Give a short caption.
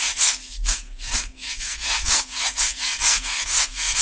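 Sand shaken back and forth inside a small plastic bottle close to the microphone.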